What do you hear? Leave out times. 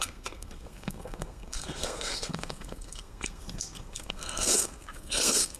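Close-up mouth sounds of eating saucy zhajiangmian noodles: wet chewing and smacking clicks throughout.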